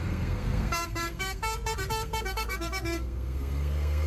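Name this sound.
vehicle horn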